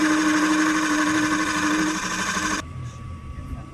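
Wood lathe spinning a small piece of wood while a hand-held gouge cuts it: a loud, steady cutting hiss with a steady low tone underneath. It cuts off suddenly about three seconds in.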